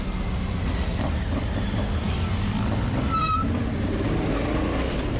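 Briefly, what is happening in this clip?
Motorcycle engine running and revving up and down while riding in traffic, with wind rushing over the helmet-mounted microphone and passing traffic.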